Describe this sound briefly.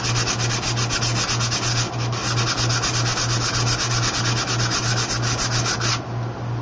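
Coarse sandpaper rubbed rapidly back and forth on the back of a quadcopter propeller blade, taking material off the heavy blade to balance the prop.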